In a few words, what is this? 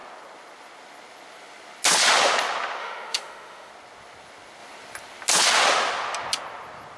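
rifle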